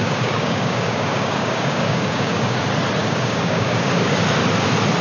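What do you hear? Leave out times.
Ocean surf breaking and washing in a continuous roar of water, with waves swelling louder now and then, most of all in the latter part.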